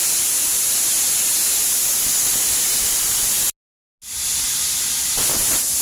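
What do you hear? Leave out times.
Compressed air hissing steadily from an air hose.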